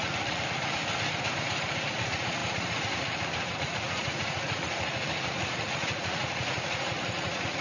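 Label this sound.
sawmill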